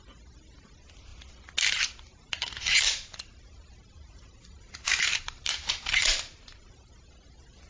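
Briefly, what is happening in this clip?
Handling noise of a Springfield Armory 1911 Lightweight Operator pistol and two spare stainless magazines loaded with snap caps, during tactical reloads.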